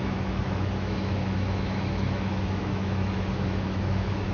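Steady low hum over an even hiss of background noise.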